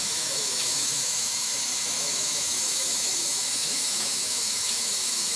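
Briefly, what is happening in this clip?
A loud, steady hiss, strongest in the upper range, with faint indistinct voices underneath.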